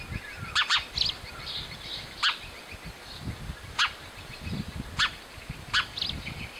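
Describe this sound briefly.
House sparrow chirping.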